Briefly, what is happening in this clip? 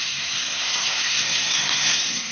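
Model train running past: a Southern Pacific diesel locomotive hauling double-stack container cars, heard as a faint steady rushing hiss over a background hiss.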